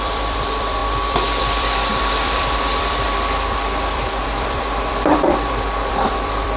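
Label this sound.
induction hob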